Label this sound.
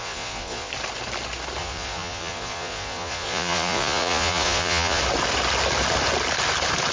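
water splashing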